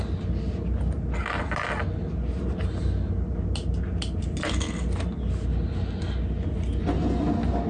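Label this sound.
sewing machine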